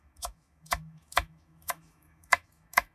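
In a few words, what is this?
knife chopping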